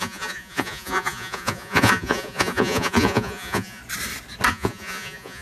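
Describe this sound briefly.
Irregular clicks, knocks and rubbing as a K&N cone air filter is pushed and worked over the lip of the air-box inlet by hand.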